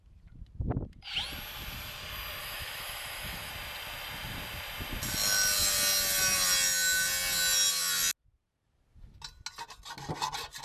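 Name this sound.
angle grinder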